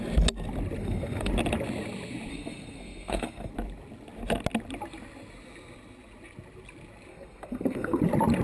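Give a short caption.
Scuba regulator exhaust bubbles heard underwater, two long rushes of exhaled bubbles.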